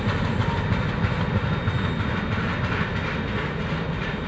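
Freight train's last cars rolling by: a steady noise of steel wheels on the rails, slowly fading as the end of the train moves away.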